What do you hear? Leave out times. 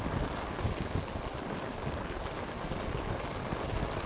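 Heavy downpour: loud, steady rain pouring onto a flooded street, with an uneven low rumble underneath.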